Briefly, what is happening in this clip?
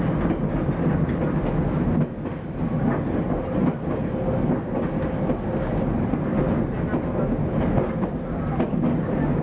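Train running along the track, heard from the driving cab: a steady rumble of wheels on rail, with a faint steady hum and occasional clicks from the wheels.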